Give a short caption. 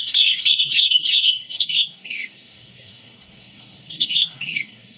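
Sooty-headed bulbul (kutilang) singing.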